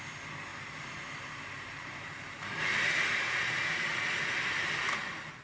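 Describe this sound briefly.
Electric hand mixer running, its beaters whisking cake batter in a glass bowl.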